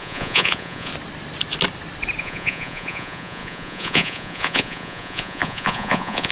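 Scattered sharp taps and clicks of a blue jay landing on a wooden bird table and picking at the seed on it, with a brief fast run of high bird notes a little over two seconds in.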